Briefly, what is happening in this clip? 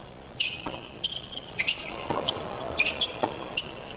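A long tennis rally on a hard court.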